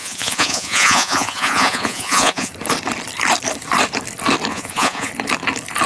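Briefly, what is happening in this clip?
Close-miked biting and chewing of a Lotteria Jipai, a large Taiwanese-style fried chicken cutlet.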